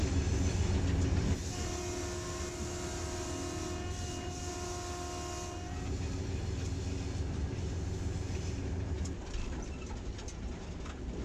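Hitachi HBU-20 diesel-electric locomotive under way, its engine and wheels rumbling steadily in the cab. The locomotive's multi-tone horn blows one long steady blast of about four seconds, starting about one and a half seconds in.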